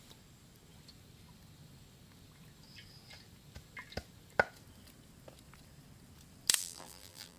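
Scattered knocks and taps of cooking utensils and food being handled: a few light taps about three and a half seconds in, a sharp knock a second later, and the loudest clatter about six and a half seconds in.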